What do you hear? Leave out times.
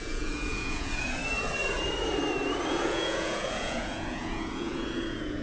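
Twin 120 mm electric ducted fans of a large RC Airbus A350 model on landing approach.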